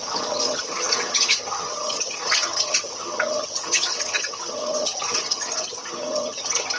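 Turbo LT13B 13 kg top-loading washing machine agitating on its heavy-soil setting during a rinse: water sloshing and splashing as the agitator swings the clothes back and forth, over a motor hum that comes and goes with each stroke.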